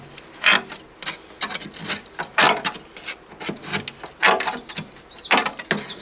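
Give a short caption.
A hand tool prying and scraping around the lid of a metal bucket of old roofing tar, making irregular metallic clicks and scrapes as the lid is worked loose.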